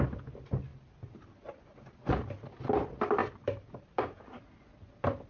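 Hard plastic parts of a vacuum cleaner's housing and motor assembly knocking and clicking as they are worked loose and handled: a string of short, sharp knocks, the loudest a little after two and two and a half seconds in.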